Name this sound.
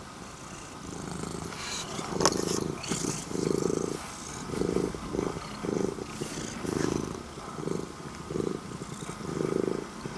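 cat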